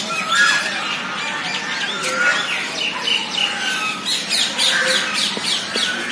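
Many caged birds calling at once: a dense run of short, overlapping chirps and squawks, mostly high-pitched, without a break.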